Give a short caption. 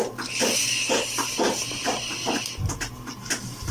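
A person exhaling a hit of vape vapor.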